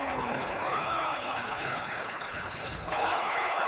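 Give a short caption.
Handball bouncing on the wooden court of an echoing sports hall, with thuds of play, under constant overlapping voices of players and spectators.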